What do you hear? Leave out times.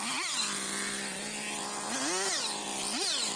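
Stihl MS 170 chainsaw's small two-stroke engine revved up and down again and again in short bursts as it cuts through brush.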